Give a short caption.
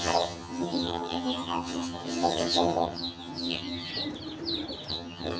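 Chickens clucking, with rapid high chirping throughout and a couple of sharp knocks.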